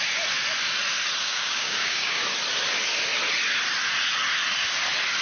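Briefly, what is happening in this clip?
Several fire extinguishers discharging at once in a loud, steady hiss, putting out a fire.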